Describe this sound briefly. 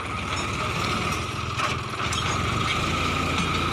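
Farm tractor's diesel engine running steadily under load as it drags a tined cultivator through thick okra stalks.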